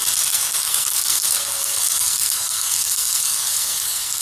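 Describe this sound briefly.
Model train running on track as it pulls out of a station: a hissing rattle of small wheels with many fine clicks over rail joints and points, and a faint rising motor whine.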